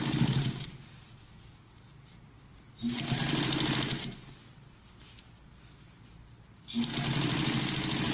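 Electric sewing machine stitching in three short runs with pauses between: one stopping about half a second in, one of about a second and a half near the middle, and one starting about six and a half seconds in. The needle is running back along a seam that is already sewn.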